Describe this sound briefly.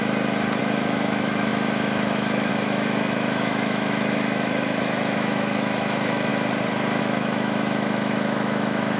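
Small engine of a bungee retrieval winch running steadily.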